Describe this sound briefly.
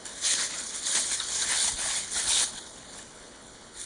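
Irregular rustling and crinkling in short bursts.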